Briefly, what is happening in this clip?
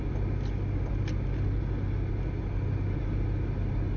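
A car driving: a steady low engine and road drone with scattered small clicks. The sound changes abruptly a few times.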